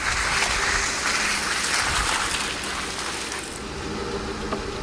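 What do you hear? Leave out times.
Ford F-150 pickup reversing slowly over soft, muddy ground and coming to a stop, its engine running with a steady low rumble.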